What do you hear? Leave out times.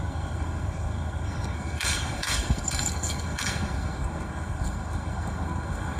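Practice blades striking each other in a sparring bout.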